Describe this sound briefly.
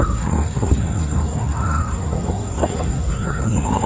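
Evening outdoor ambience of birds calling.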